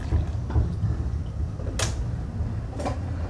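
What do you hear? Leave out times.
Scattered clicks and knocks of kitchen items being handled as water is weighed into a plastic bowl on a kitchen scale.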